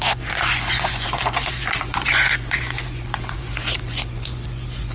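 Pages of a paperback graphic novel being handled and turned: a run of paper rustles, flicks and crinkles, busiest from about a half to two and a half seconds in, then a few single flicks. A steady low hum lies underneath.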